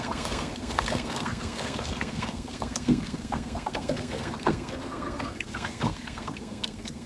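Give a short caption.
Sounds aboard a small fishing boat: a steady low hum runs throughout, with scattered light knocks and clicks.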